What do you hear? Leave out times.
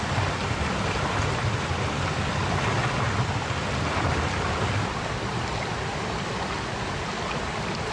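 Mountain valley stream rushing steadily.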